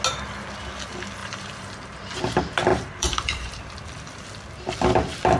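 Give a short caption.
A metal utensil stirring a soft ricotta and soaked-bread mixture in a glass bowl, clinking and scraping against the glass in irregular taps.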